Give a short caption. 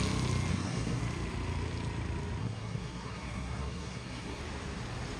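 Traffic on a wet street in the rain.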